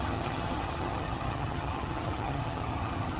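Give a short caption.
Diesel railcar of the Kanto Railway Jōsō Line pulling out and running away along the track, its engine and running noise slowly thinning out.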